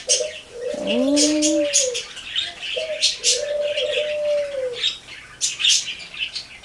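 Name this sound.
birds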